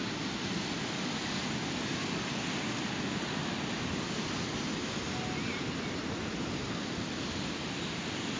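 Ocean surf washing onto the beach as a steady rushing noise, with wind on the microphone.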